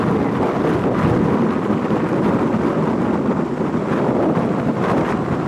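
Strong typhoon wind blowing over the microphone: a steady, fairly loud rushing noise with gusty flutters.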